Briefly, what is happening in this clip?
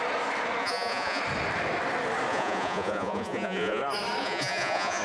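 Basketball bouncing on a hardwood gym floor during play, with background voices and short high squeaks echoing in a large hall.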